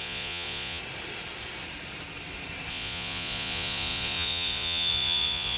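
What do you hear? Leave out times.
Small gas turbine from an aircraft generator running, a loud jet rush with a high whine.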